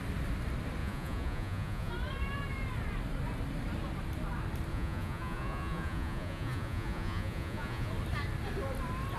Sec., Donghua St., 北投區, Taipei City - Rest
3 November, ~10:00